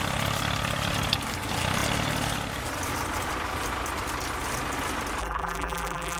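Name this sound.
truck engine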